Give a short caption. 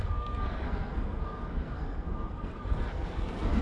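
Wind buffeting the microphone of a moving bicycle ride, coming in gusts, with a faint steady high whine underneath.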